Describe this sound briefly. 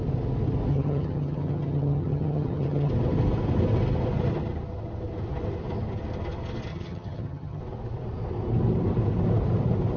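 Christ automatic car wash heard from inside the car: a steady low rumble of the brushes and water working over the bodywork.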